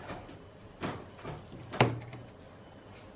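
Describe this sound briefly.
The plastic rim ring of a Hitachi NW-7MY top-loading washing machine's tub being pried off by hand. Sharp clicks and snaps come at irregular intervals as its retaining claws come free.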